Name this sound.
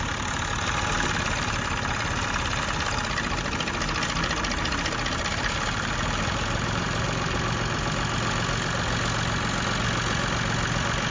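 tractor engine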